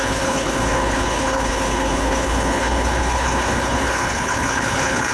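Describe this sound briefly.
Compact electric pressure washer running, a steady motor whine over the hiss of its wide fan spray hitting a car tyre.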